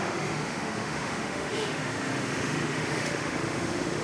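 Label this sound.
traffic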